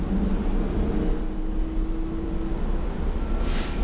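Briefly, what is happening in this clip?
Engine and drivetrain of a 2015 Gillig Advantage transit bus, heard from inside the cabin while it drives: a steady rumble with whines that rise and fall in pitch as it speeds up and slows down.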